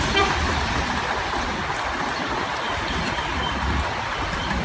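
Steady outdoor background noise, a low rumble under a soft hiss, with one short sharp pitched chirp about half a second in.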